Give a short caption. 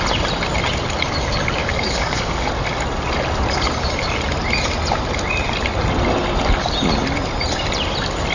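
Small rocky stream pouring and trickling down a short cascade over stones, a steady splashing rush of water.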